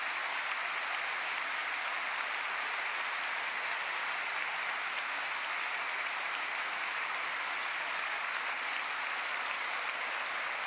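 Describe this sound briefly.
Large seated audience applauding steadily: dense, even clapping that holds at one level throughout.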